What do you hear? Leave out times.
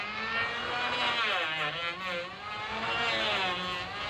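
Handheld electric planer running while being pushed along a wooden plank, its motor whine repeatedly dipping and rising in pitch.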